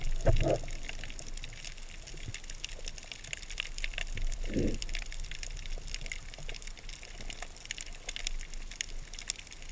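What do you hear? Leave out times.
Underwater ambience heard through a GoPro's waterproof housing: muffled water movement with many faint scattered clicks and crackles. A few louder low swishes stand out.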